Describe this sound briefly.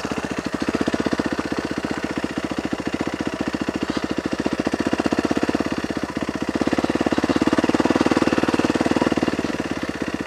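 Yamaha WR450F's single-cylinder four-stroke engine running at low riding speed on a gravel track.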